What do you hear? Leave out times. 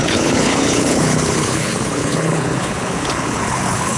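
Street traffic: a car's engine running as it drives past close by, over steady outdoor noise, with a few sharp clicks.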